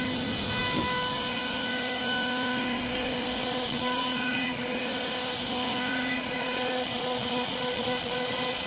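CNC wood-carving router cutting into a wooden door panel: a steady high spindle whine over the continuous noise of the bit cutting the wood.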